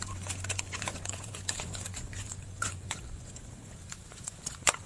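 Wood and bamboo campfire crackling, with irregular small pops and one sharper pop near the end.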